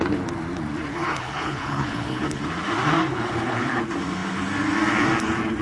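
Citroën DS3 rally car driven hard toward the camera, its engine revs rising and dipping repeatedly through gear changes, over the hiss of tyres on a wet road, with a few short sharp pops.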